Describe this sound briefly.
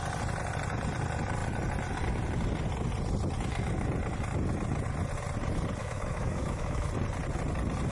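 Walk-behind power weeder (two-wheel tiller) engine running steadily while it pulls a seed drill through tilled soil.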